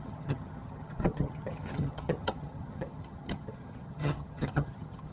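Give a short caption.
Tools and metal parts clinking and knocking as a transmission mount with rubber bushings is fitted up under the car.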